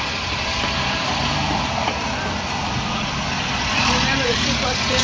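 A steady low engine hum, like a diesel running at idle, with faint voices in the background.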